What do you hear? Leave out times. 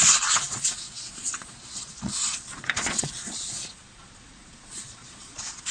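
Pages of a newsprint comic book being turned by hand.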